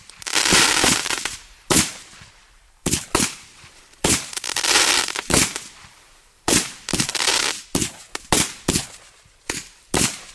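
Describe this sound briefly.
Kimbolton Accolade 150-shot 20 mm firework barrage cake firing.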